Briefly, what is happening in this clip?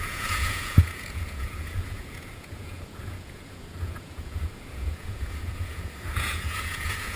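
Skis hissing and scraping through snow as the skier turns down a steep slope, heard through a head-mounted action camera, with low rumbling and a few sharp knocks.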